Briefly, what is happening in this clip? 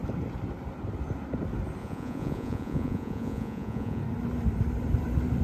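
McNeilus rear-loader garbage truck's diesel engine running and pulling away, with a steady whine over its rumble.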